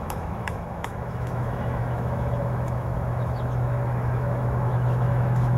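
A few short sharp clicks in the first second, then a steady low engine hum that begins about a second in and slowly grows louder.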